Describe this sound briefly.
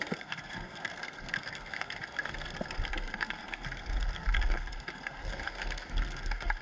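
Underwater ambience picked up by a camera in a waterproof housing hanging in the current. There is a steady hiss with a constant mid-pitched drone, scattered fine clicks, and irregular low thumps as the housing is jostled.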